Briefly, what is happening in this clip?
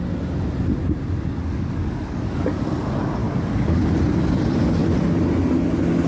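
Road traffic going by.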